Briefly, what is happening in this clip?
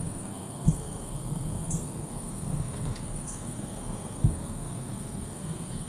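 Evening insect chorus.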